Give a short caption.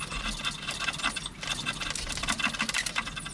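Hand chisel paring shavings from a wooden beam.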